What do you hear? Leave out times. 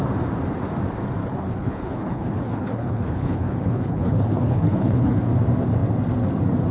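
Volkswagen Gol G3 heard from inside the cabin while lapping a race track.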